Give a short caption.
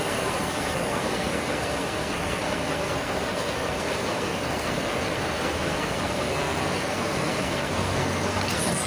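Steady background rumble of vehicle engines and traffic, unchanging throughout.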